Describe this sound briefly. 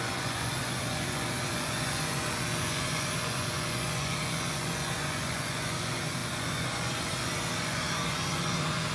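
Power sanders on an industrial robot arm running steadily as they sand a thin coat of gray primer on a cabinet door: a steady hiss over a low hum, with no pauses.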